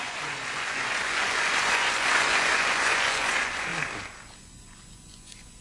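Audience applause that swells and then dies away about three and a half seconds in, followed by a few light clicks.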